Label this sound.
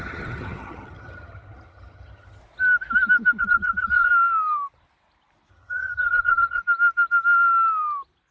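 whistle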